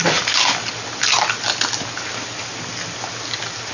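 Keeshond dog crunching a pretzel nub in its teeth: a quick run of loud crunches in the first two seconds, then only faint chewing clicks.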